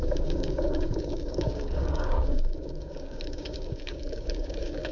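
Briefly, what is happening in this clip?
Muffled underwater noise picked up by a camera in its housing: a steady low rush of water with many scattered faint clicks, swelling louder a couple of times.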